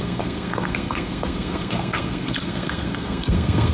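A person drinking soda from a plastic bottle: faint gulping and swallowing with small wet mouth clicks. A single sharp thump about three and a half seconds in, with a softer bump just after.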